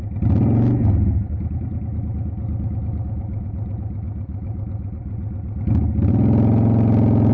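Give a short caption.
Motorcycle engine heard from the rider's seat, running at low speed with the revs rising and falling again and again as the bike is ridden slowly through the cones.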